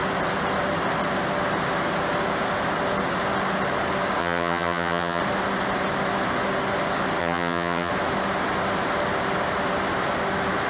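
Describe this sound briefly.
Large diesel generator engines of a 3 MW power plant running: a loud, unbroken drone with several constant hum tones.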